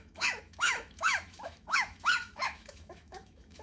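Young puppies, almost three weeks old, crying in a quick series of short yelps, about two to three a second, each falling in pitch; the cries grow fainter near the end.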